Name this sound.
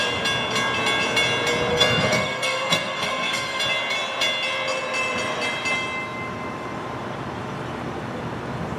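crossing bell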